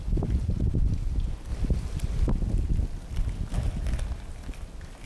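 Inline skate wheels rumbling over tarmac, with scattered clacks from the skates and one sharp clack about two seconds in.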